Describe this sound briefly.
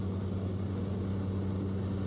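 A Zeppelin NT airship's piston engines and propellers running steadily, a loud low drone that holds one pitch throughout.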